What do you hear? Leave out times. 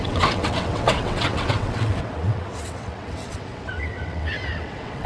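Paper towel rustling and crinkling as gloved hands handle it, with small knocks of handling on a wooden workbench.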